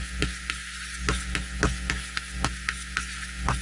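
Chalk tapping and scraping on a blackboard as characters are written: a dozen short, sharp ticks at about three a second, with a brief pause near half a second in. A faint steady mains hum sits underneath.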